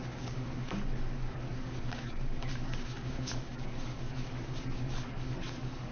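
Magic: The Gathering cards being slid and flicked through by hand: soft, irregular clicks and snaps of card on card over a steady low hum.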